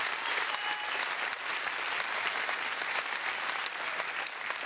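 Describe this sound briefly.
Large seated crowd of about a thousand applauding, a dense, steady clapping.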